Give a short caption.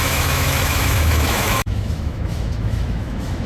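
Ford F-150 engine idling just after an oil change.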